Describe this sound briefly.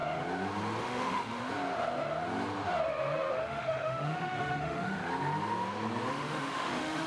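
BMW E36 drift cars sliding through corners: engines revving up and down again and again under wheelspin, with tyre squeal and skidding hiss. More than one engine is heard at once, each rising and falling in pitch.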